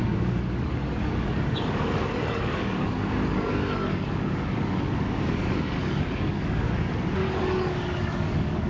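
Steady street traffic, with motorbikes and cars passing close by.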